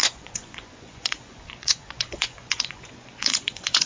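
Plastic shrink-wrap crackling in short, irregular crinkles as fingers pick at it to get the package open, with a denser cluster near the end.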